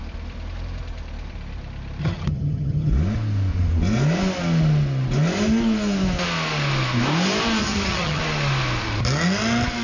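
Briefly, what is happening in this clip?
Turbocharged VW 16-valve engine in a Polo G40 idling steadily.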